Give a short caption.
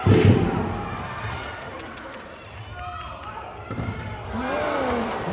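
Volleyballs being struck and bouncing in a large indoor arena.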